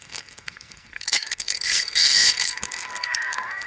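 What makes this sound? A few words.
sewing machine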